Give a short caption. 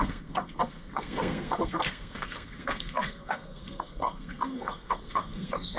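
Chickens clucking in quick short notes, with high chirps mixed in.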